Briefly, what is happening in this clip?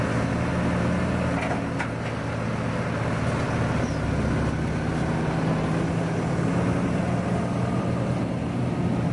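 Diesel engine of a KATO crawler excavator running steadily.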